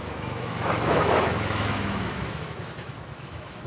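Motor traffic: a steady low engine hum, with a louder swell of vehicle noise about a second in that fades away, as of a vehicle passing.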